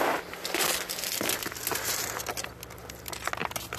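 Rustling and crunching from someone moving about close to the microphone on a rocky outcrop. It comes in a few short bursts in the first second and a half, then scattered small clicks and crackles.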